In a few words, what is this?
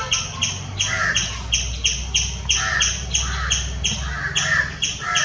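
squirrel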